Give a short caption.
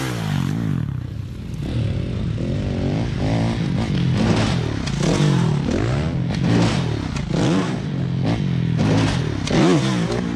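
Dirt bike engine revving hard, its pitch rising and falling again and again with the throttle, with some clatter.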